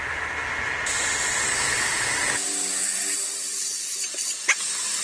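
Small milling machine's spindle running at about 1300 RPM as a drill bit bores into aluminum angle: a steady machine noise with a sharp click near the end.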